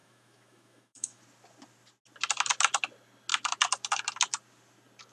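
Typing on a computer keyboard: a single click at the start, then two quick runs of keystrokes about two and a half and three and a half seconds in, and a few more keys near the end.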